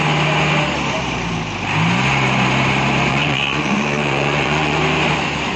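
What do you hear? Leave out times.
Cargo truck's engine revved and held high as it tries to drive out with its rear wheels bogged in mud.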